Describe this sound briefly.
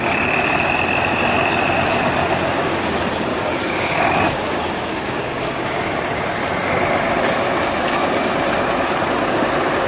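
Tatra 8x8 off-road truck's diesel engine working under load over rocks.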